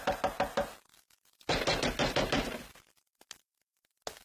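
Rapid knocking on a door: two quick runs of about six knocks each, with a short pause between them, followed by a few faint clicks.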